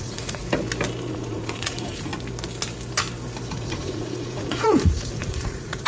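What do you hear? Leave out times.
An egg sizzling and crackling in butter in a small nonstick frying pan, with a metal spatula scraping and prodding under it as it is worked loose and flipped.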